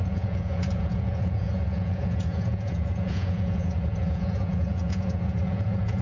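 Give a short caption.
Charcoal burning in a barbecue grill, crackling with frequent irregular pops and snaps over a loud, steady low rumble.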